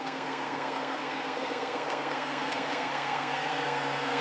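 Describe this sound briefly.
An engine running out of sight: a steady low drone with several held tones, slowly getting a little louder.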